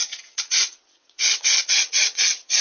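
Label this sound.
spray can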